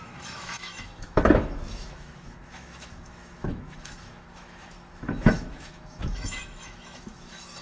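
Metal clanks and thumps from hands-on work on a heavy truck's wheel end. There are four separate knocks, the loudest about a second in and again about five seconds in, over a steady low hum.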